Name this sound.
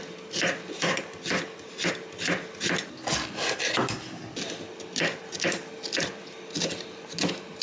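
knife chopping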